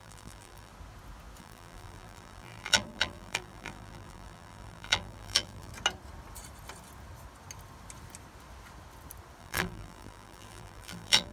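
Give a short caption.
Scattered metal clinks and knocks as a large pry bar works the old front shock absorber of a Ford E450 loose.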